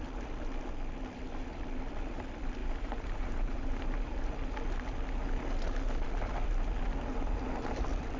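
Haibike SDURO HardNine 1.5 e-mountain bike being ridden, heard from the rider: wind rumbling on the microphone over tyre noise, with scattered small clicks and rattles from the bike.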